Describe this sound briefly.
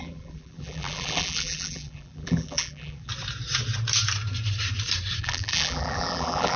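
A few clicks and knocks from handling.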